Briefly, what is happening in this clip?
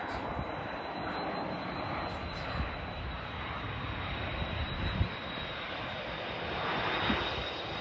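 Airbus A330-300 airliner on final approach.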